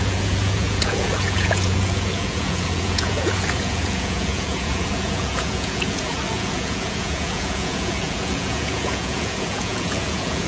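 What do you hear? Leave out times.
River water running and trickling.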